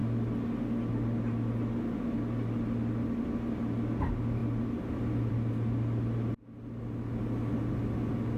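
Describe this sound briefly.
Steady cabin noise of a 413-series electric train, a constant low drone with a few steady hum tones over the rumble.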